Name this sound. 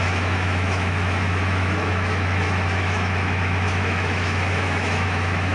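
track-laying machine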